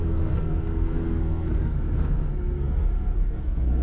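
Zastava Yugo's four-cylinder petrol engine running steadily, heard from inside the car's cabin as it drives along a dirt track. The engine note eases a little lower about halfway through.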